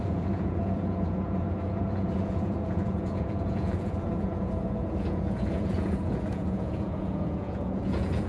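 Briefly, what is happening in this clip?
Cabin sound of a Nissan Diesel RA273MAN city bus under way: the diesel engine and drivetrain run with a steady hum.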